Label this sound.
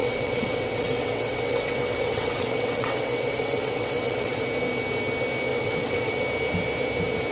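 hum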